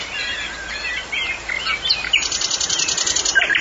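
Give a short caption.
Small birds chirping and calling in many short whistles and tweets.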